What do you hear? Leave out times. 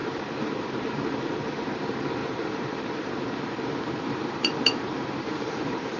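Steady room hum broken by a few light, sharp clinks of a paintbrush against a pan watercolour palette.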